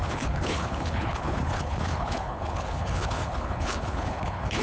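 Low steady hum from the sound system, with faint scattered ticks and knocks.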